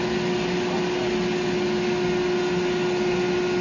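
Steady machinery hum inside a deck crane's cab, with one strong unchanging tone over a rougher low drone: the crane's power unit running.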